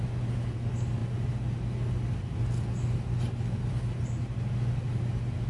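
Stiff photo cards being slid off a stack by hand, with faint short swishes and small clicks every second or so, over a steady low hum.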